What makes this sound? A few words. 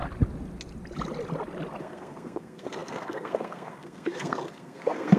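kayak paddle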